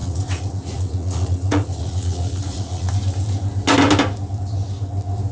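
A nonstick frying pan with a roti in it being handled on a gas stove: a few light knocks, then one louder clatter about three and a half seconds in, over a steady low hum.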